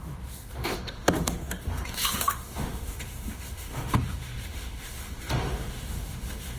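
Bathwater in a washbasin sloshing and dripping as hands scrub a baby monkey, a series of short splashes about every second or two.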